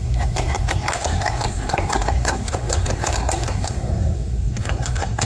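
Quick, irregular clicking, about four clicks a second, as the throttle control and carburetor throttle linkage of a Stihl FC95 4-Mix edger are worked by hand to check that they move freely after reassembly. The clicking thins out and stops about five seconds in.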